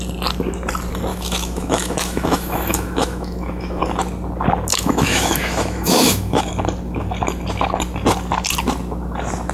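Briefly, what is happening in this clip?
A person biting into and chewing a large butter chicken burrito close to the microphone: a steady run of short, sharp crunches and mouth sounds.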